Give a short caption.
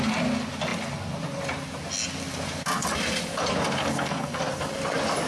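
Tracked excavator's diesel engine running under load as the machine pushes a huge boulder, with intermittent clanks and knocks from the machine and rock.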